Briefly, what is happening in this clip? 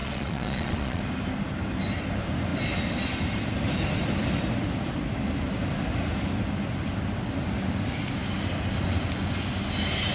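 Double-stack intermodal freight train's container well cars rolling past at steady speed.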